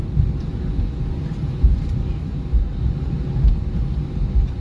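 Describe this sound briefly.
Airbus A320 cabin noise as the airliner rolls along the ground: a loud, steady low rumble from the engines and the wheels on the pavement, with small irregular bumps and a faint steady hum on top.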